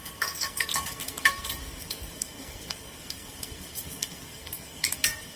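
Light metallic clinks and taps of utensils against a stainless pot and metal tray, some with a short ring; a cluster comes from about half a second to one and a half seconds in, then a few more near the end.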